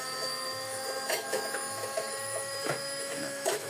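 Homemade feed chopper built into an old washing-machine cabinet and driven by a washing-machine motor, running with a steady hum, with a few knocks.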